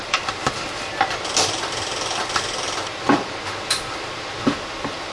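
Food-prep handling sounds: a few light clicks and taps, then a sharp knock on a wooden cutting board about three seconds in, followed by a few lighter knife taps on the board.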